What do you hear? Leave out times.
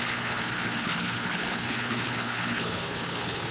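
Tractor engines revving and running hard under load in a string of short cut-together clips.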